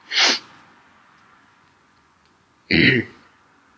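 A man gives two short, sharp bursts from the nose and throat, about two and a half seconds apart, the second louder.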